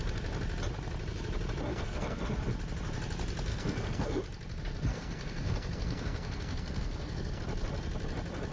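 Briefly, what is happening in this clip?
Tractor engine running steadily while pulling a passenger trailer over a rough dirt track, heard from the trailer.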